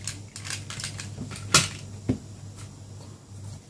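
Small knocks and clicks of objects being handled and set down on a table, a series of short sharp sounds with the loudest knock just under two seconds in and another about half a second later, over a faint steady low hum.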